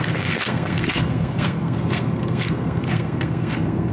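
Footsteps on gravel, about two a second and unevenly spaced, the loudest about half a second in.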